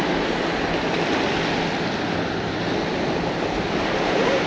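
Steady wind noise on the microphone mixed with waves washing against the jetty rocks.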